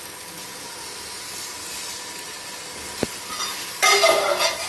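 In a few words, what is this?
rice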